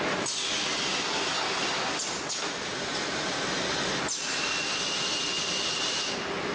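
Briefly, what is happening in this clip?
Plastic-film shrink wrapping machine running: a steady mechanical hum.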